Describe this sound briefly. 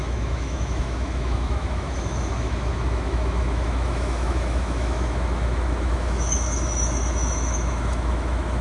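DE10 diesel-hydraulic locomotive running with a steady low engine rumble as it creeps along.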